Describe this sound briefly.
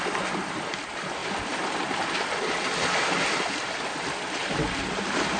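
Elephants wading and splashing in a shallow waterhole, water sloshing around their legs and bodies.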